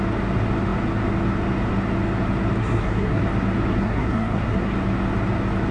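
Steady low mechanical hum with a few constant low tones, as of an idling vehicle.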